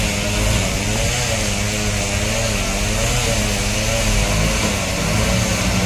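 Heavy diesel engine running steadily, a low drone whose pitch wavers gently up and down.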